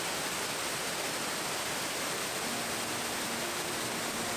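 Waterfall pouring into a creek pool: a steady, loud rush of falling water.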